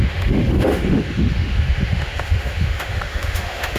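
Wind buffeting the microphone outdoors: an uneven low rumble that rises and falls.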